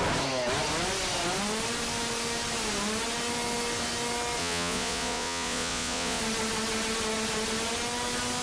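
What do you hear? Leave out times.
Two-stroke chainsaw starting up and running at high revs, the throttle held steady with a couple of brief dips.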